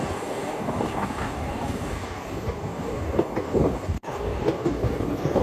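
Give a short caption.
Moving passenger train heard from inside the coach at an open door or window: a steady rumble of wheels on the rails, with irregular knocks and clatter from the wheels and coach.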